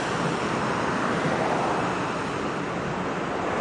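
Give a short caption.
The last cars of an electric multiple-unit train running over a viaduct.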